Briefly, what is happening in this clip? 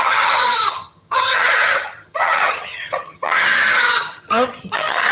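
Newborn baby girl with a cleft palate crying.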